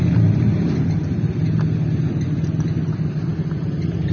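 An engine idling steadily, a low even hum, with a few faint metallic clicks of hand tools over it.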